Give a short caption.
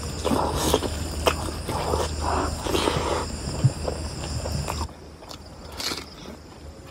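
Close-up mouth sounds of eating rice and chicken curry by hand: wet chewing and lip smacks with many short clicks.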